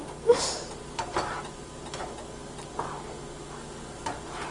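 Plastic slotted spatula stirring a creamy sauce in a nonstick frying pan: a few faint, scattered scrapes and taps against the pan.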